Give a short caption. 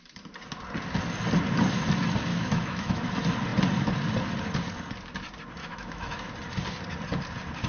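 Cat exercise wheel turning under a walking cat, its rollers rumbling and clattering steadily.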